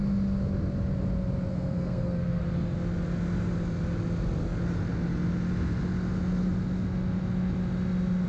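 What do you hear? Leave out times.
Kawasaki Z650's parallel-twin engine running under way at a nearly steady pitch, with wind noise around it.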